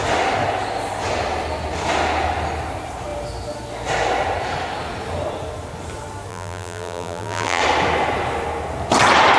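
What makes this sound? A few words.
racquetball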